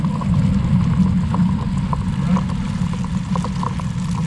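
A steady low motor hum with light, scattered ticks over it.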